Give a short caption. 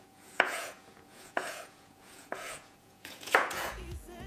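Large kitchen knife chopping vegetables on a wooden cutting board.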